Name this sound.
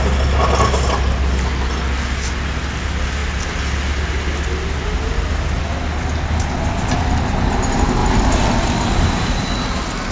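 bus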